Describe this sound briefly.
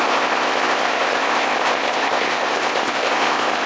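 Heavy rain falling steadily on stone steps and leaves, a constant patter.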